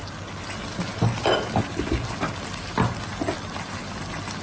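Thick chicken korma gravy simmering in an open pan: a faint steady sizzle with a handful of short pops and spits, most of them between about one and three and a half seconds in.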